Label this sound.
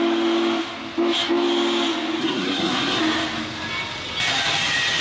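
steam locomotive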